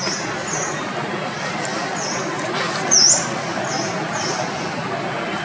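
A series of about six short, high-pitched chirps, the loudest a little past the middle, over a steady background hiss.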